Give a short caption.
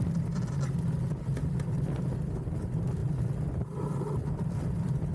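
A DN-class iceboat under way at speed: the steel runners on the ice make a steady, dense rumble, mixed with the rush of wind.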